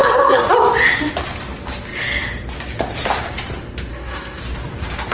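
A dog and a capuchin monkey play-fighting: a quick string of short, high yips in the first second, then quieter with scattered light taps.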